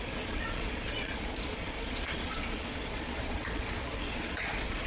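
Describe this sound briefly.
Egg-battered green bean bundles shallow-frying in hot oil in a skillet: a steady sizzle with irregular sharp pops and spits.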